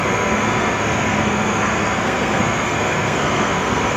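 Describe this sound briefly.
Steady low rumble of ship's engines running while the vessel manoeuvres alongside.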